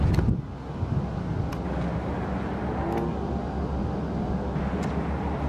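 Steady low drone of rooftop air-conditioning condenser units running.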